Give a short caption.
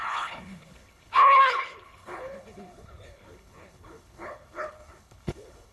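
People shouting during protection-dog bite work.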